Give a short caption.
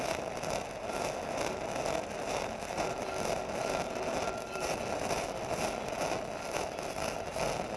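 Shielded metal arc (stick) welding with an E6010 electrode on steel plate: a steady, loud crackling hiss of the arc.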